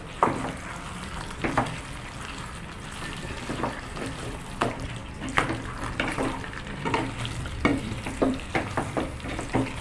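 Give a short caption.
Wooden spatula stirring and mashing cooked tapioca and chicken in a non-stick pan, irregular scrapes and taps against the pan, over faint sizzling.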